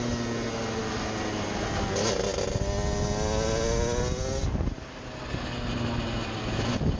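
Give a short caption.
Stock Honda CR125 125cc two-stroke single in a shifter kart, heard onboard at racing speed. It revs up again and again, the pitch climbing and stepping with each gear change.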